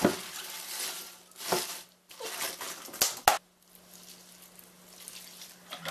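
Hands pressing and turning cut napa cabbage leaves in a stainless steel bowl as they are salted: crisp leaves rustling and crunching, with a few sharp knocks against the bowl. It goes much quieter a little past halfway.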